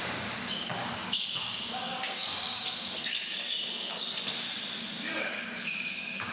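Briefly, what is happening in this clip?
Basketball game in a large gym: a ball bouncing on the court amid players' shouts and calls.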